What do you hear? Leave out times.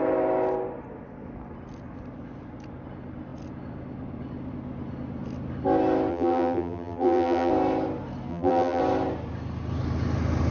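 BNSF freight train's locomotive air horn sounding a long chord.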